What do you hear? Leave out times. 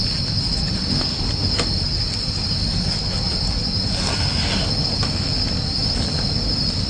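Steady, high-pitched chorus of insects, one unbroken trill.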